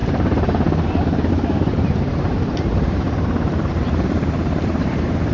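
Propeller aircraft's piston engine running on the ramp: a steady low throbbing rumble.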